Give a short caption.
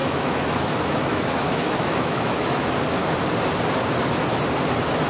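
Heavy rain pouring down, a dense, steady noise of a downpour.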